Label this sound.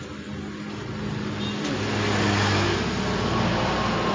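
vehicle engine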